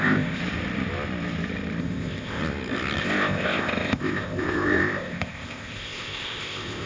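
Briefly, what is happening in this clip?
250 cc motocross bike engine revving hard under race load, its pitch climbing and dropping again and again as the rider accelerates, shifts and backs off for corners.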